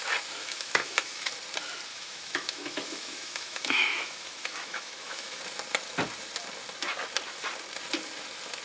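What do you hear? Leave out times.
Bacon sizzling on a charcoal grill's grate directly over the coals, a steady hiss of cooking fat. Scattered sharp clicks of metal tongs turning the bacon come through now and then.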